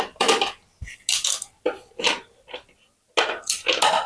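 A screwdriver turning out the screws of a mixer grinder's plastic base, with clicks, scrapes and a knock about a second in as the unit is handled.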